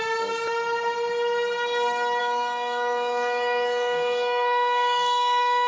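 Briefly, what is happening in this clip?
Outdoor warning siren sounding a steady alert tone.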